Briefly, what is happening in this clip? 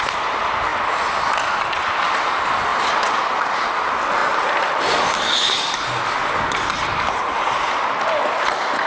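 Ice hockey play heard up close: skate blades hissing and scraping on the ice.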